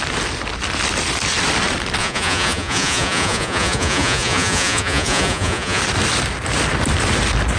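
Nylon tent fabric rustling and swishing as it is spread out and pulled straight over dry fallen leaves, with footsteps in the leaf litter. One sharp click near the end.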